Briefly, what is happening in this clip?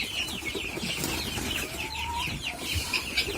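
A flock of young chicks peeping continuously in a dense, high-pitched chorus.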